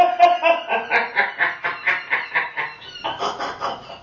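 A person laughing in a long run of short, rapid pulses, about four or five a second, with a brief break near the end before the laughter picks up again.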